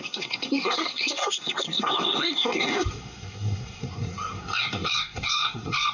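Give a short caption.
German Shorthaired Pointer puppy whimpering and squeaking in a long run of short, quickly repeated high calls while its claws are being trimmed.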